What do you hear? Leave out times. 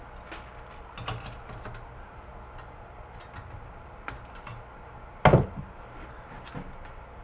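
Scattered light clicks and taps of a small circuit board and wire snips being handled.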